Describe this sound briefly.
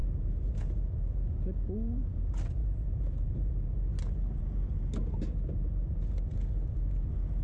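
Plastic bottles and packaging being rummaged through in a rubbish bin, with scattered clicks and light clatter throughout, over a steady low machine drone. Faint muffled voices come and go.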